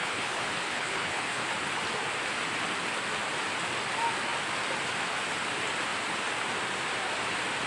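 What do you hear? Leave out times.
Steady heavy rain falling on leaves, grass and ground.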